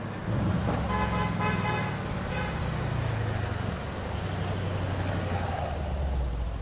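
Mercedes-AMG C63 coupé's twin-turbo V8 running at low speed as the car rolls past, a deep exhaust rumble throughout. About half a second in, a horn sounds for about a second and a half over it.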